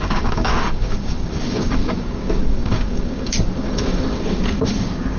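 Hands working soldered pins into a QS8 connector's plastic housing with a small screwdriver: rubbing and scraping of plastic, with a few sharp clicks.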